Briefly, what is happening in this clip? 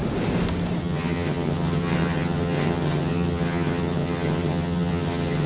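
Diesel railcar running along the line, heard from inside the car: a steady engine drone with a regular pulsing beat, over the rumble of the wheels, with a few light knocks.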